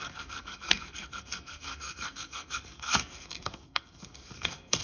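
Small kitchen knife slicing through a whole red apple: a run of short scraping strokes as the blade works through the fruit, with a few sharper clicks about a second in, at about three seconds and near the end.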